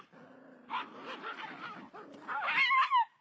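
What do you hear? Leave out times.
A dog barking and yelping in quick, uneven calls.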